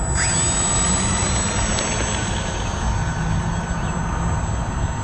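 Small electric RC plane's brushless outrunner motor (Suppo 2204/14) spinning up with a rising whine under half a second in, then holding a steady high-pitched whine under power. A low rumble of wind on the microphone runs underneath.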